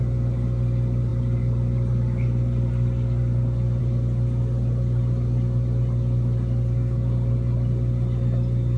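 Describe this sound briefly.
Steady low hum of an aquarium air pump, the kind that drives a sponge filter.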